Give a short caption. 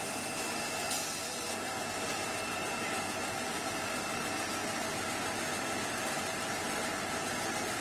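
Automatic band saw log-cutting machine for jumbo toilet paper rolls running steadily.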